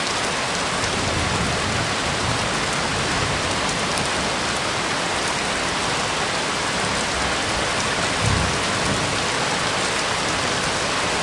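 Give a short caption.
Steady heavy rain from a rain-and-thunder field recording, a dense even hiss throughout.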